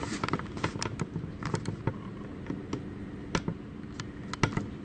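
Irregular light clicks and taps of small metal and plastic parts being handled and fitted into a laser printer's fuser assembly. The clicks come thick in the first two seconds, then thin out to a few sharper single clicks.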